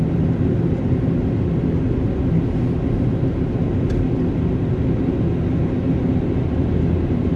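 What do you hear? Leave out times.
Steady low road and engine rumble of a car cruising on a freeway, heard from inside the cabin.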